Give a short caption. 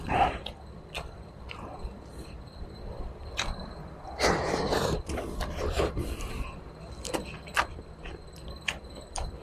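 Close-miked eating sounds: a man chewing squid adobo with wet mouth smacks and irregular sharp clicks, and fingers picking through the saucy food on a wooden plate.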